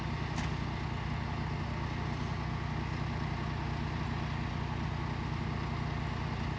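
A large engine idling with a steady low drone.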